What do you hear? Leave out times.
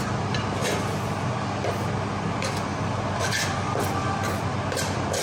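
Kitchen knife scraping chopped herbs off a plastic cutting board into a bowl.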